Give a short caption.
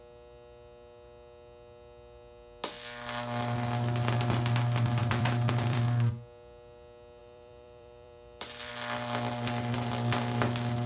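High-voltage sodium arc buzzing loudly, a strong low hum laced with crackle.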